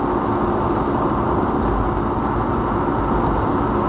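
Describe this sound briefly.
Road and engine noise inside a moving car, picked up by a budget dash cam's built-in microphone: a steady rumble with a few faint clicks.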